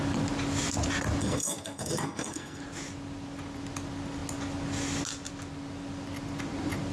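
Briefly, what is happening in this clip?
Small metallic clicks and scrapes of fine hand tools (a small screwdriver and tweezers) working the screws of a Synchro-Compur leaf shutter's outer case.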